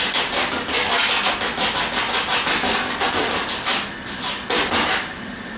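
Metal palette knife scraping and spreading thick paint across a canvas in quick strokes, about three to four a second. After a short pause near the end come a few louder strokes.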